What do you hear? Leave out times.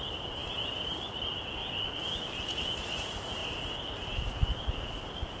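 A steady high-pitched animal chorus runs throughout.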